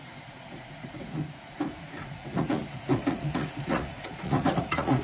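Long nylon brush scrubbing deposits out of a gas boiler's heat exchanger: irregular rasping strokes that start about one and a half seconds in and get louder and quicker toward the end.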